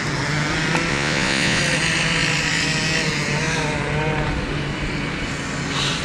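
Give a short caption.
Electric trolling motor of an Old Town Sportsman AutoPilot 120 kayak humming steadily, a faint higher whine wavering in pitch as it holds the kayak in place.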